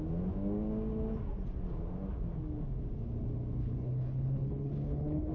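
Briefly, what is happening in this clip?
Nissan Silvia S15's engine heard from inside the cabin, revving up and down over and over as the car is driven around the track.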